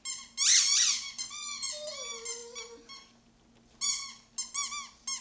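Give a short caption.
Rubber squeaky toy squeaking in quick runs of high squeaks as a Rhodesian Ridgeback chews it, with pauses between the runs.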